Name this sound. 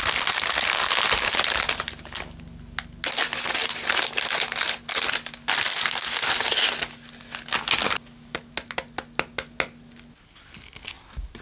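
plastic packaging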